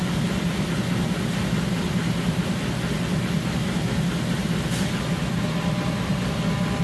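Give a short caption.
Steady low drone of warehouse machinery running, with a couple of faint clicks.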